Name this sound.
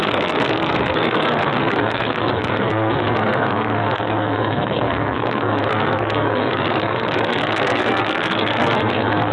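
motorcycles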